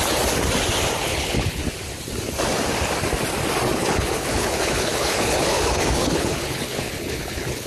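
Waves washing onto the beach, with wind gusting across the microphone in a fluctuating low rumble.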